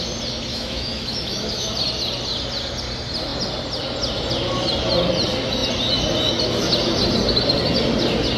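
Dozens of caged Yorkshire canaries chirping and singing at once: a dense, overlapping chorus of short high chirps.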